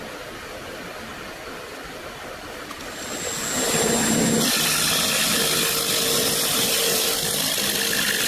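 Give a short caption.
Wood lathe turning a silver maple blank: a steady motor hum under the loud hiss of a turning tool cutting the spinning wood.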